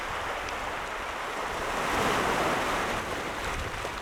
Soundscapes > Nature
Ocean Waves on Beach Rocks
Recorded with the Saramonic SR-Q2 in Placentia, Newfoundland and Labrador, Canada.
royalty, field, ocean, SR-Q2, free, nature, water, wind-sock, recording, field-recording, shore, waves, beach, Saramonic